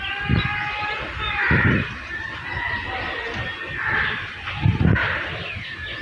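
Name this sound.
birds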